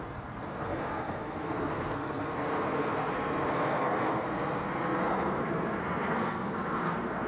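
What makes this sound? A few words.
engine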